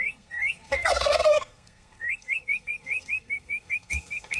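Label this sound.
turkey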